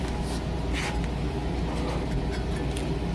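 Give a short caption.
Hands handling a small speaker mid-woofer on a workbench: a few brief soft knocks and rustles.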